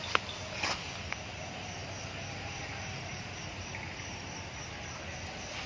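A few soft footsteps on dry leaf litter in the first second or so, then a faint steady chorus of night insects such as crickets.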